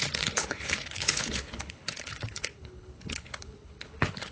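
Clear plastic wrap on slime tubs crinkling faintly in a run of small crackles as fingers pick at it and peel it open, thinning out about two and a half seconds in.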